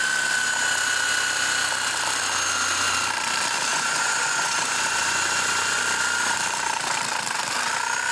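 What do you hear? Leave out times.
Corded reciprocating saw running at full speed with a steady high whine, its blade cutting through the car tire and into the aluminum rim beneath the tire bead.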